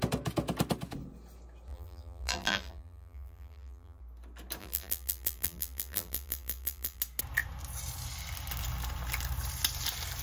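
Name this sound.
frying pan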